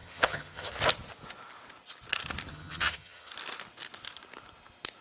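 Clear plastic parts bag crinkling as a small engine gear is dropped into it and handled, with a few sharp clicks of small metal parts.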